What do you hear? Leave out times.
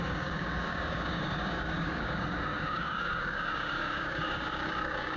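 Go-kart engine heard from the driver's seat while lapping, its pitch rising and falling with throttle through the straights and corners, over a steady noisy rush.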